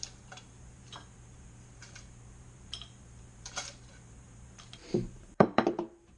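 Light clicks and clinks of metal tongs against a steel steamer pot as steamed crayfish are lifted out, over a steady low hum. About four and a half seconds in, a few loud knocks as a soda can and a bowl are set down on a wooden table.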